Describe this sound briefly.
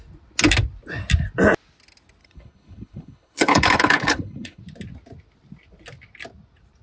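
Metallic clicks and clinks of a hand ratchet and socket undoing a 13 mm nut on a car battery's terminal connector.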